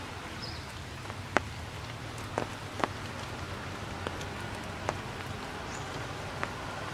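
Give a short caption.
Steady rain falling through tree foliage, a constant hiss broken by irregular sharp ticks of single drops landing close by.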